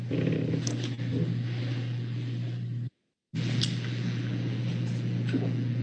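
An open microphone on a video call carrying a steady low hum with background noise and a couple of faint clicks, switched on and off abruptly by the call's noise gate, with a gap of about half a second around the middle.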